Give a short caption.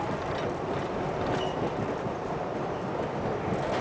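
R62A subway train moving along elevated track, heard from inside the front of the car: steady wheel-on-rail running noise with faint clicks.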